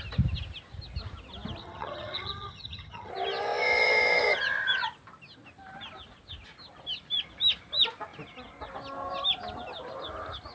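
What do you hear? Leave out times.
Chicks peeping constantly around a mother hen that clucks softly to them.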